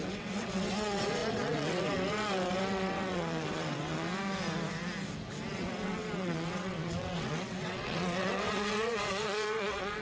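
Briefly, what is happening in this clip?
Several motocross bikes racing, their engines revving up and down constantly and overlapping one another over a steady lower drone.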